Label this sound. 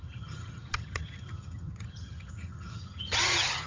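fish scaler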